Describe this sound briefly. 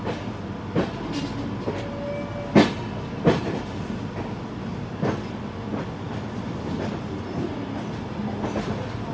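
Mangala Express passenger coach running along the track: a steady rumble broken by irregular clanks and clicks of the wheels over rail joints, with a few short faint squeaks.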